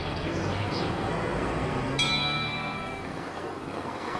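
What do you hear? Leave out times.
City traffic noise fading in from silence.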